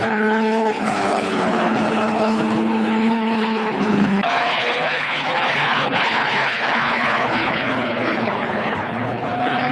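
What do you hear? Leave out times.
Race car engine at high revs on a circuit, the pitch climbing and dropping again and again as it shifts gears, brakes and accelerates through corners, with a few sharp cracks on the downshifts.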